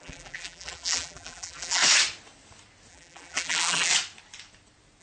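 Wrapping paper being torn off a gift-wrapped book by a toddler's hands, in a few short rips about a half and one and a half seconds in and a longer, louder one about three and a half seconds in.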